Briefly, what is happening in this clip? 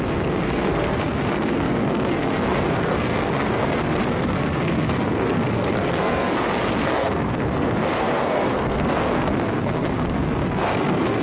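Freefall wind rushing over the camera's microphone, loud and steady.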